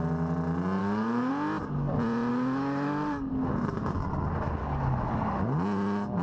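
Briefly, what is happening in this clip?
Drift car engine revving up and down over and over as the throttle is worked, with the tyres squealing and skidding through the slides.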